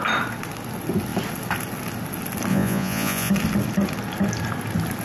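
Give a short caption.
Sliced onions sizzling in hot mustard oil in a wok, stirred with a silicone spoon. A few knocks and scrapes of the spoon on the pan stand out.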